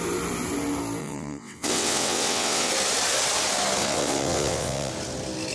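A drag race car's engine running steadily at raised revs for the first couple of seconds. After an abrupt cut, a drag car's engine revs hard at full power, louder and rougher, then fades near the end as the car pulls away.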